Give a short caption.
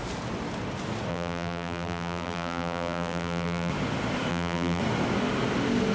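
Street traffic noise.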